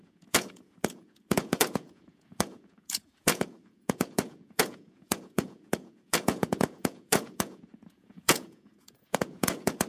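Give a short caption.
Rapid-fire rifle shots from several rifles on a firing line.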